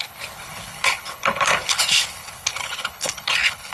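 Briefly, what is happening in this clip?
Cardstock being folded and creased along its scored lines: paper rustling and crackling, with a few sharp clicks.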